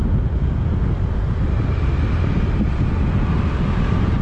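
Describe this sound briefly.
Steady low rumble of travelling along a road in a moving vehicle, with wind buffeting the microphone. Faint higher engine tones come and go briefly a couple of times.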